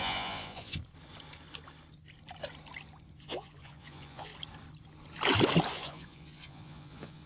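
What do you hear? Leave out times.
Water splashing and trickling close to a kayak as a tired hooked shark is brought in alongside, with several louder splashes at irregular moments.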